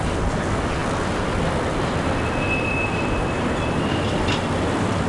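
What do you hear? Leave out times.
Container freight train rolling past at steady speed, wheels running on the rails.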